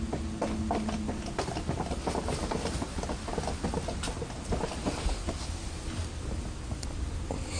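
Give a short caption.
Domestic cat right against the microphone, purring low, with scattered clicks and rustles as it noses and rubs around the phone and the clutter.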